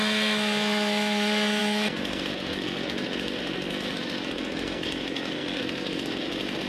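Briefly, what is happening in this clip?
Chainsaw on an Alaskan chainsaw mill running at full throttle, ripping a lengthwise cut through an ash log.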